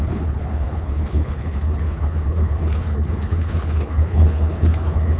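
Tram running, heard from inside the car: a steady low rumble with small rattles and clicks, and a faint brief whine about four and a half seconds in.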